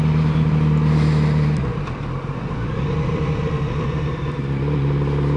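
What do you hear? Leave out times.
Motorcycle engine heard from the rider's helmet with wind and road noise.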